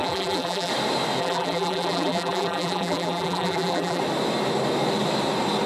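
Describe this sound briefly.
Commuter train running, heard from inside the carriage: a steady rumble of wheels on rail with a thin, steady high whine.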